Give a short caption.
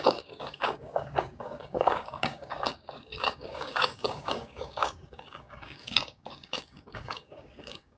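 Close-miked chewing of spicy cheese fried instant noodles and fried egg, with many small wet mouth clicks. It starts with a loud slurp of noodles and ends with crisp crunches from bites of raw lettuce.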